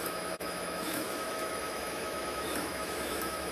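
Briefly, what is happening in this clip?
Metal lathe running steadily with its chuck spinning while the tool cuts a metal bush to length under a coolant spray.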